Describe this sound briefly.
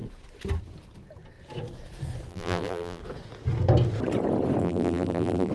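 Knocks and bumps on an aluminum canoe as a person steps in from a wooden dock and settles aboard.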